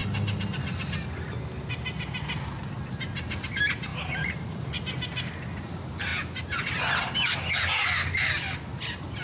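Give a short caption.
Red-and-green macaw squawking.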